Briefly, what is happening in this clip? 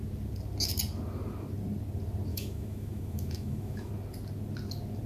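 Plastic Rubik's Snake twist puzzle being turned by hand, its segments clicking as they rotate: scattered sharp clicks.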